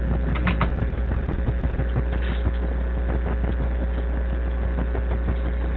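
Steady low electrical hum and hiss from the recording setup, with a thin steady tone above it and faint clicks scattered through, a few close together about a second in.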